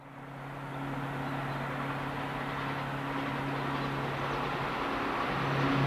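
Diesel engine of an approaching yellow Strabag track maintenance machine, a steady low drone fading in and growing a little louder near the end.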